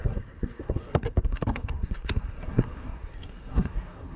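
Clattering and knocking of gear being handled at a pier cart and its live-bait tank, many short knocks in quick succession over a steady low hum.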